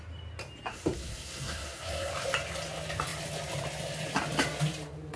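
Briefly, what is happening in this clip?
Tamarind-and-masala curry base being stirred and mixed in a steel pot, a wet sloshing with scattered light clinks of steel vessels.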